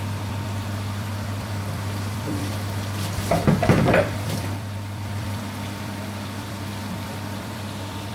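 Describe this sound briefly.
Wooden spatula stirring chicken and onions in a metal wok on a gas hob, with light scattered taps, over a steady low hum.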